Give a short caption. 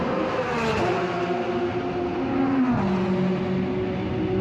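Race car engines running in the pit lane, several engine notes overlapping.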